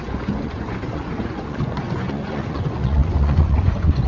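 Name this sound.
wind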